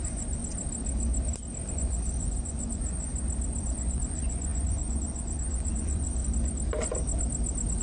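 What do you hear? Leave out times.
Insects trilling in a steady, high-pitched, fast-pulsing drone, with a few sharp clicks and light crackling from a small wood fire being fed with sticks.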